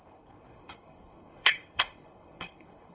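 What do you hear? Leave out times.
Sharp clicks and taps of condiment bottles and spice jars being picked up and set down.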